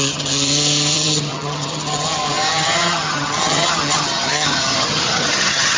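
Small youth dirt bike engines revving as the bikes ride by, their pitch rising and falling with throttle and gear changes, with more than one engine heard at once.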